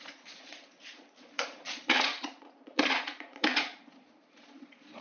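Rustling and crinkling from items being handled, in several short sharp bursts between about one and a half and three and a half seconds in.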